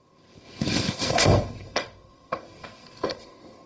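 Full swing with a golf iron: a rising whoosh, then a sharp crack as the club strikes the ball off a hitting mat about one and a half seconds in. The ball is caught a little thin. Several lighter knocks follow over the next two seconds.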